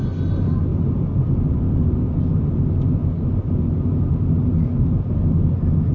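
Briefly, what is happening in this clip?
Road and engine noise inside a moving car's cabin: a steady low drone with tyre rumble.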